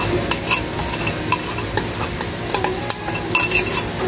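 Kitchenware clinking and tapping: a glass bowl of sugar tipped and knocked against a stainless steel mixing bowl, with irregular sharp clicks a few times a second.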